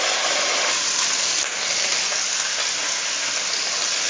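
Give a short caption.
Chicken pieces sizzling steadily as they fry in butter ghee over high heat in a nonstick wok, the water cooked off. A spatula now and then scrapes and taps the pan.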